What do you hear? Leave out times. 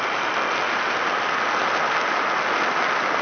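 Steady wind rush over an action camera's microphone on a Suzuki SV650S at road speed, with a faint steady whine from the bike beneath it.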